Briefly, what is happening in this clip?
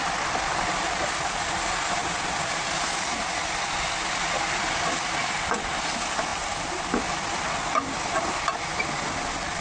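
Wet fenugreek leaves and split lentils sizzling loudly in hot oil in a pan.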